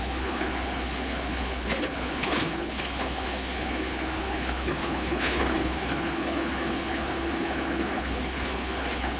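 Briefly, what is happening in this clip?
Komatsu PC78US mini excavator's diesel engine and hydraulics running steadily under working load. Scattered knocks and crunches of breaking concrete and falling rubble come through it.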